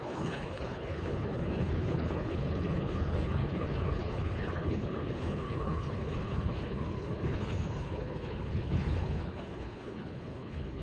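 NYC subway train running through a tunnel, heard from inside the car: a steady, loud rumble of wheels on rail, with a faint high tone slowly falling in pitch through the middle. The rumble eases a little near the end.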